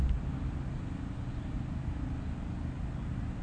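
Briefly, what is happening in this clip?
Steady low rumble of a freight train of autorack cars rolling past, mixed with road vehicles driving by near the grade crossing.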